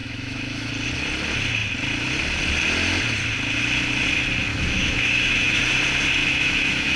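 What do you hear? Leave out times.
Polaris Outlaw 525 ATV's KTM-built single-cylinder four-stroke engine under way on snow.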